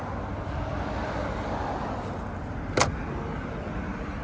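Steady road-traffic noise with one sharp click about three seconds in: the hood latch of a 2022 Ford Bronco being released as the hood is lifted.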